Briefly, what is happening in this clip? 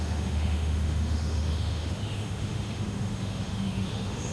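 Small birds chirping faintly and on and off, in short high calls, over a steady low background rumble.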